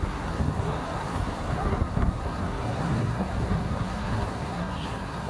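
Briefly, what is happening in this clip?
Motorcycle engine running steadily while riding through city traffic.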